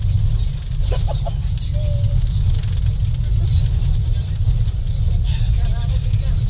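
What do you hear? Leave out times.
Tour bus engine and road rumble heard from inside the passenger cabin, steady and loud, with people talking faintly.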